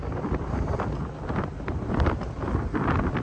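Wind buffeting the camera microphone on an open ship deck: a low rumble that rises and falls in gusts.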